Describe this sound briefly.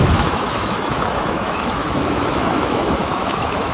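Heavy rain falling on a city street, mixed with the steady noise of road traffic on wet pavement.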